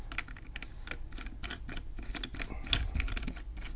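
Irregular light clicks and clinks of small seat belt mounting hardware being handled and fitted, with one sharper click just before three seconds in.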